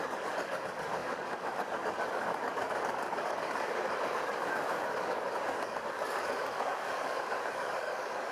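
Freight train cars loaded with empty garbage containers rolling past close by: a steady noise of steel wheels running on the rails, with clickety-clack from the wheels.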